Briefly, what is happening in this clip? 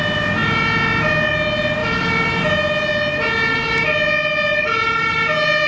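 Two-tone sirens (Martinshorn) of German fire engines, alternating steadily between a low and a high note, with two sirens overlapping out of step, over the trucks' engines.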